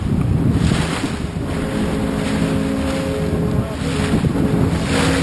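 Wind buffeting the microphone and water rushing and splashing against the hull of a moving inflatable motor tender, the splashes swelling about once a second. A steady motor hum comes in about one and a half seconds in and fades near the end.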